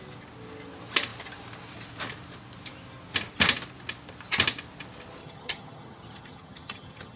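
Hands working on hoses and fittings at a newly installed aluminium radiator in a car's engine bay: scattered light clicks and knocks, with a cluster of louder ones between about three and four and a half seconds in.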